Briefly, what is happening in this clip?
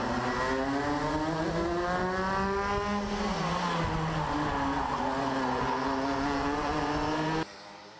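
Racing kart engine running close to the microphone, its pitch rising and falling again and again as the kart speeds up and slows for corners.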